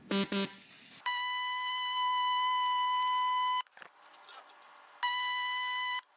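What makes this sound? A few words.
drill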